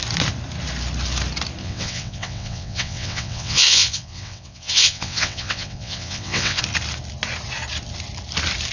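Screwdriver prying copper tubes out of a crushed aluminium radiator fin pack: thin aluminium fins crinkling and tearing, with one loud sharp scrape about four seconds in and a shorter one about a second later.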